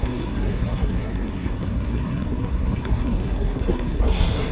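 Steady low rumble of wind buffeting the microphone, with a brief higher rasp about four seconds in.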